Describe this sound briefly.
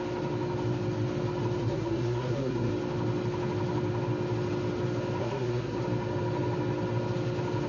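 Small wood lathe running at a steady speed: a constant motor hum with one unwavering tone.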